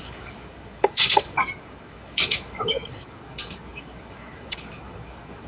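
Several faint, short clicks and breathy mouth noises at a computer microphone, including mouse clicks as the presentation slides are changed.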